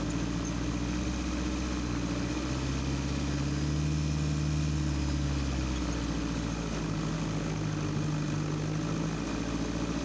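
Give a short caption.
Off-road car's engine running as it drives over a rough dirt track, its pitch rising and falling with the throttle.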